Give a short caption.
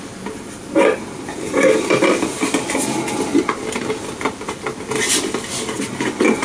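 Hard plastic water tank of a compact dehumidifier being handled and turned over: scattered light clicks and knocks of plastic, with a few louder clacks.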